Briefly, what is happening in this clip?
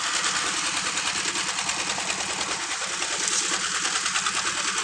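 Engine of a drum concrete mixer running steadily at a roof-slab pour, with a constant low hum under a wide, even noise.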